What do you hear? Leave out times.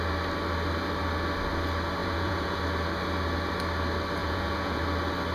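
Steady low electrical hum with a faint even hiss, unchanging throughout.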